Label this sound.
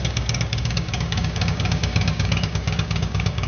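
motorcycle exhaust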